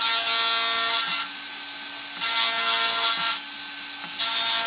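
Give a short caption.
Milling machine spindle driving a 15/32-inch end mill through a bronze crosshead casting, cutting a slot.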